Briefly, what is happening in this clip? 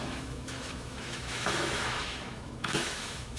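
Soap-soaked sponges squeezed and kneaded by hand in a sink of foam: a few wet squelching swells.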